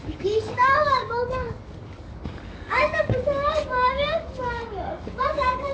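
A child's high-pitched voice, drawn out in three phrases of a second or two each, with no words the recogniser could make out.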